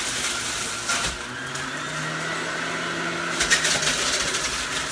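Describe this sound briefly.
Electric centrifugal juicer switched on, its motor spinning up and running with a steady whine.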